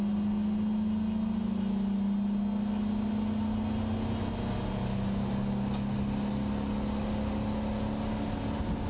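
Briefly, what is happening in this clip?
Race car engine heard from inside the caged cockpit, running at high revs under load.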